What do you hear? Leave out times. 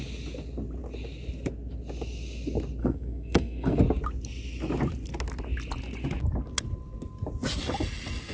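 Water sloshing and splashing, with scattered knocks on a kayak hull, as a snook is released over the side by hand.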